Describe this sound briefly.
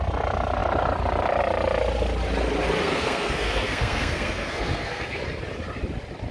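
Helicopter flying low past.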